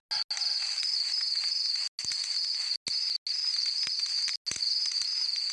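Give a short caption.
Crickets trilling steadily at a single high pitch, the sound cutting out briefly about a dozen times.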